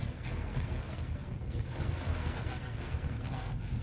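Rustling of a sheet of old orange tent fabric being handled and hung up over gaps in a log wall, a few faint rustles over a steady low rumble.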